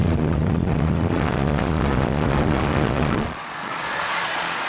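Peugeot 205 GTI and turbocharged Suzuki Jimny accelerating flat out from a drag-race start: a loud, dense engine and wind rumble. About three and a half seconds in it drops to a quieter, more distant engine sound.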